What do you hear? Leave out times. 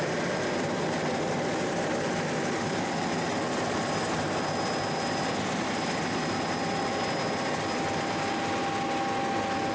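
Helicopter engine and rotor running steadily under power, heard from inside the cabin, with a constant high whine over the noise, as the helicopter flies low over the ground and climbs away.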